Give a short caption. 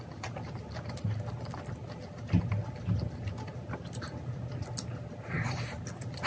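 Close-up eating sounds of bibimbap and spicy marinated raw crab: steady wet chewing and small mouth clicks, with a few short, louder slurps.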